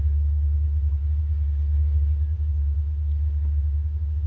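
A motor cruiser's engine running steadily under way, a constant low rumble.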